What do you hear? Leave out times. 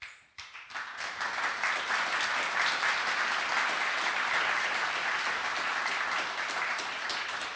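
Audience applauding.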